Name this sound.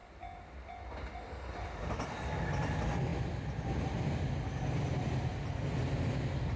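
train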